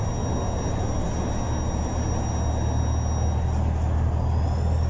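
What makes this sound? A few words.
vehicle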